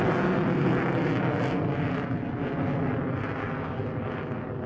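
Four Allison T56 turboprop engines of an AP-3C Orion flying low, a loud steady drone of engines and propellers that slowly grows quieter, trailing away near the end.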